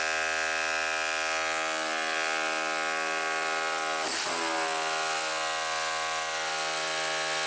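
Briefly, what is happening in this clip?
Electric power chisel (demolition hammer) pounding its chisel bit into a stone floor, a continuous rapid hammering with a buzzing pitch. The pitch dips briefly and climbs back several times.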